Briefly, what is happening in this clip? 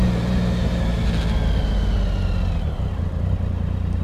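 2008 Triumph Speed Triple's 1050 cc three-cylinder engine running at low road speed.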